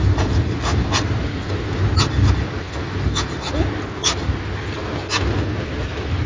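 Scattered sharp clicks and spatters, about eight of them at irregular intervals, as brown paint is squeezed from a plastic squeeze bottle and flicked by hand onto canvases, over a low steady background rumble.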